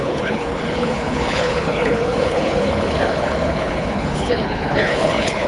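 Handheld gas torch burning with a steady rushing noise while its flame heats a glass bulb on a blowpipe, with voices in the background.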